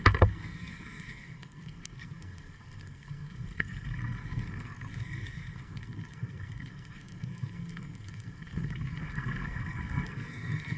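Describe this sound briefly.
Underwater sound through a GoPro housing.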